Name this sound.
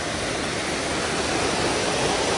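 river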